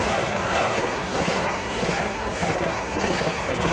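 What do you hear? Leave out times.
A TrainOSE passenger train approaching and passing through the station at speed.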